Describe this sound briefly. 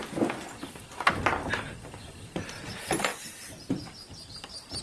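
Someone climbing a knotted rope up to a wooden platform.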